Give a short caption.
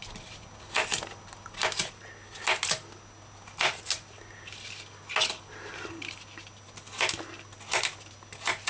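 Kitchen knife dicing hard coconut meat on a plastic cutting board.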